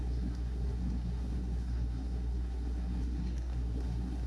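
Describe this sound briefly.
A steady low hum under constant background noise.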